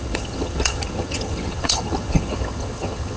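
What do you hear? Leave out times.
A person chewing and eating gochujang-seasoned dried squid strips and rice, with sharp, irregular mouth clicks and smacks.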